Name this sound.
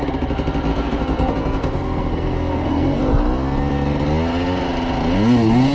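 dirt bike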